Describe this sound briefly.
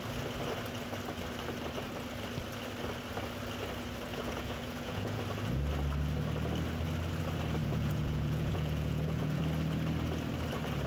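Steady rain falling.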